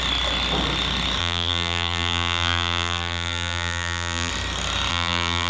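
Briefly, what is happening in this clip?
Handheld electric clipper running, a steady high whine, used to clean a cow's matted, dung-caked tail switch, with a steady low machinery hum beneath.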